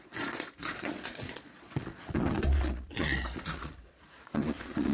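A door being opened and someone stepping out, with clicks and knocks from the door and the phone being handled. A steady low rumble of wind on the microphone sets in about two and a half seconds in and drops away near the end.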